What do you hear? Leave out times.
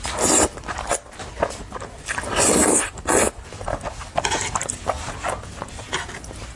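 A person eating saucy spicy noodles: wet chewing and mouth clicks, broken several times by loud, short slurps of noodles.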